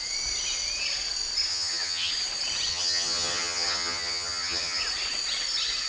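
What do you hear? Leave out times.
Tropical rainforest ambience: a chorus of insects droning in steady high-pitched bands.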